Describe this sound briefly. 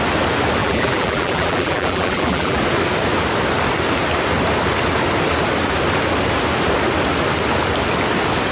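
Mountain stream water rushing over rocks and shallow riffles: a steady wash of running water.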